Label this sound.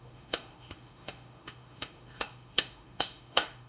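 dough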